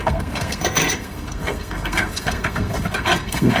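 Scattered light clicks and rattles of hand work on the underfloor heating wiring box: screws being undone and cables moved aside.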